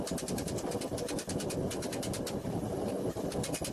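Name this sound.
hammer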